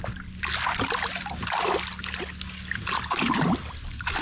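Water splashing and trickling beside a boat in a few irregular bursts, the largest about one and a half seconds in. A faint steady hum runs underneath and stops a little past halfway.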